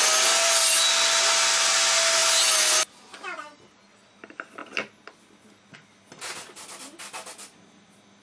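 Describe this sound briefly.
A power tool working wood, with a steady whine.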